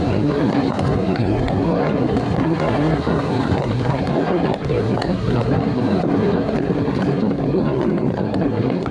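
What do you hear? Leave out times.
Heavy rain pelting a motorcycle-mounted camera in a dense patter of drops, over a steady rush of wind and tyres running through standing water.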